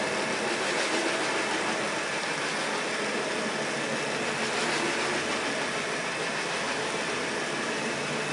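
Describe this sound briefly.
Electric carpet scrubbing machine running steadily, its motor-driven brushes working through thick shampoo foam on a wool rug, the sound swelling and easing slightly as it is pushed back and forth.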